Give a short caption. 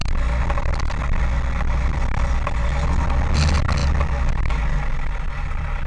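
Car driving on a dirt track, its engine running under heavy low rumble and wind on a body-mounted camera, loud enough to near overload.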